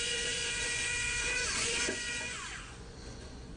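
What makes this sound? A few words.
electric screwdriver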